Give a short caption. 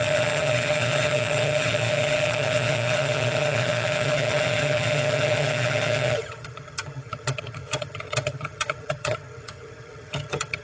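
Stick blender running steadily in soap batter of oils and lye, blending it up to a medium-thick trace.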